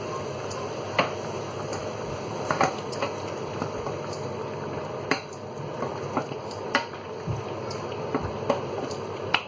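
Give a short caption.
Wooden spoon stirring chopped tomatoes in olive oil in a stainless steel saucepan, knocking against the pan now and then, over a steady sizzle.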